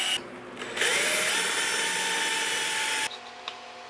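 Stanley cordless drill boring into oak through a drill-guide jig. It runs, stops just under half a second in, starts again about a second in with its whine rising as it spins up, and stops a little after three seconds.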